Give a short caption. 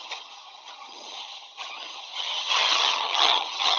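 A 1:8-scale RC truck's tyres spinning and spraying gravel and dead leaves as it accelerates and slides, in two loud rushes.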